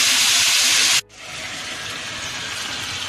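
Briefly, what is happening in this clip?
Chicken pieces sizzling in hot oil in a frying pan, a steady hiss.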